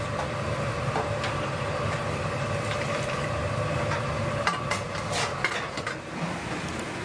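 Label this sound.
ladle and pot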